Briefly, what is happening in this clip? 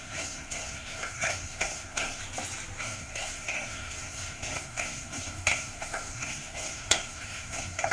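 A wooden spatula stirring and scraping whole spices, lentils and dried red chillies as they roast in a little oil in a kadai.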